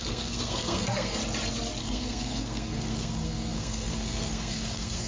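Sliced onions frying in oil in a large steel cooking pot, a steady bubbling hiss. A slotted steel ladle stirring them knocks against the pot, sharply about half a second in and again more softly near the end.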